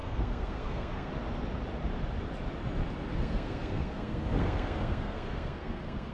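Wind blowing across the microphone: a steady, uneven low rumble with an even hiss over it.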